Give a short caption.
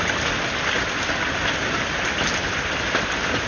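Steady rain falling.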